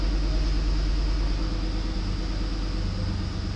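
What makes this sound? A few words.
car engine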